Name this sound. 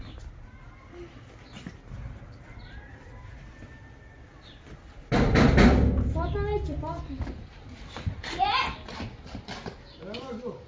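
voices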